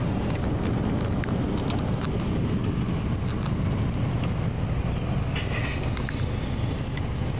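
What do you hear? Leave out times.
Car driving slowly through a hail-covered street, heard inside the cabin: a steady low rumble of engine and tyres, with a few sharp ticks scattered throughout.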